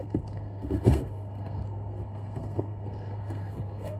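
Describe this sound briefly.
Scattered clicks, knocks and scrapes of car parts being handled.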